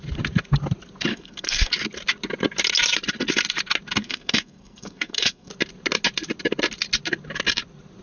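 A blade scraping and cutting at a large 3D-printed plastic figure to clean up the print, making a quick, irregular run of clicks, scrapes and crackles, with the hollow print knocking and rubbing against the table now and then. The scraping is thickest about two and a half to three and a half seconds in.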